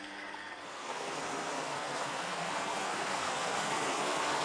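HO-scale Rivarossi 'Blue Goose' Hudson model locomotive running on its track: a steady rushing rattle of wheels on rail and motor. It grows steadily louder from about a second in as the locomotive draws closer.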